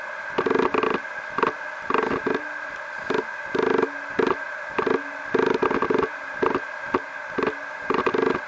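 A man talking in short bursts over a steady background hiss.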